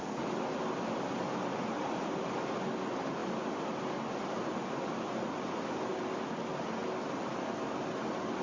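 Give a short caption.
Rice milling machines running with a steady mechanical rush and low hum as paddy passes through.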